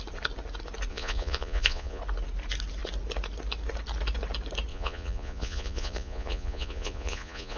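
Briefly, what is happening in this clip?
Chewing and wet mouth sounds of someone eating luchi, a puffed fried flatbread, with curry, with many small smacks and clicks throughout.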